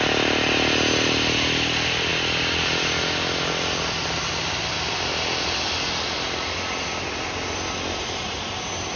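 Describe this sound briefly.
Airliner's engines at takeoff power.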